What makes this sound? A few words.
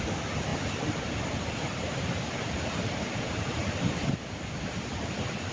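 waterfall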